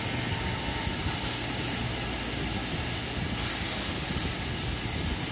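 Steady hiss with a low hum from a powered spin indexer, with its compressed-air line, while it rotates the clamped part. The sound stays even throughout, with no distinct clicks or starts and stops.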